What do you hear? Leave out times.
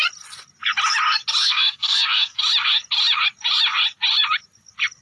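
Bush quail calling.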